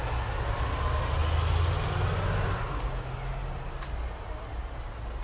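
Street traffic: a motor vehicle passes close by, its engine rumble swelling and fading about two seconds in, over general city noise. A sharp click about four seconds in, and a brief high-pitched call near the end.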